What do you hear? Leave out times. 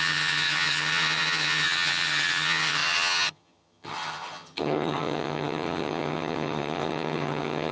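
Belt-driven bench wire wheel scrubbing a metal part held against it.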